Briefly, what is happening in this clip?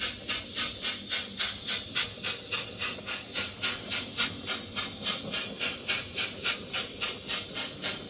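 N-gauge model train rolling along the track.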